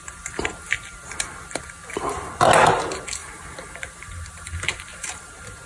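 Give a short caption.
Plastic MC4 solar-cable connector parts being handled: a crimped metal pin pushed into the housing with pliers, giving scattered sharp clicks and knocks.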